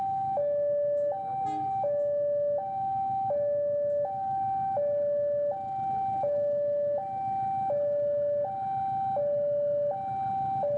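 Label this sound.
crossing alarm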